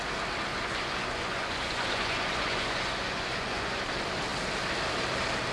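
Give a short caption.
Steady rushing noise of a ferry under way.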